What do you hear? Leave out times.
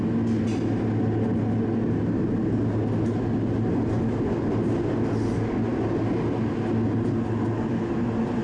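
Sendai Subway Tozai Line 2000 series linear-motor train running between stations: a loud, steady running rumble with a droning hum under it.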